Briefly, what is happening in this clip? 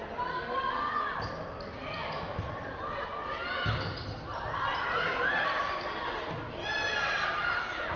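Volleyball being played in a reverberant gym: ball hits and bounces on the court among many overlapping voices of players and spectators.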